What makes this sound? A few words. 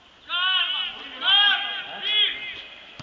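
shouting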